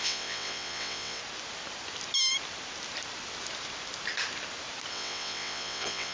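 A kitten gives one short, high-pitched mew about two seconds in. A few faint clicks and taps come before and after it, with a sharp tick near the end.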